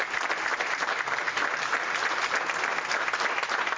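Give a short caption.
Audience applauding steadily and loudly.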